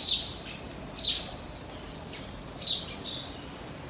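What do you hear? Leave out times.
A bird chirping over and over.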